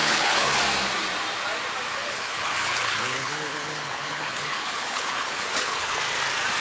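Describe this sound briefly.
Street traffic on a busy city street: cars, motorbikes and three-wheeler auto-rickshaws passing.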